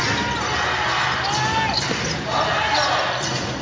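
Arena crowd noise during live basketball play, with a basketball bouncing on the hardwood court.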